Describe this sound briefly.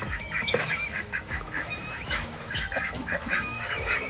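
A flock of farmyard poultry calling, ducks, chickens and guinea fowl among them, in a steady run of short, harsh, honking calls.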